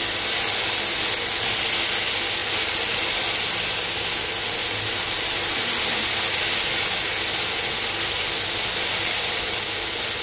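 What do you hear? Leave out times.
Okra frying in oil in a nonstick pan: a steady sizzling hiss as the pieces are stir-fried.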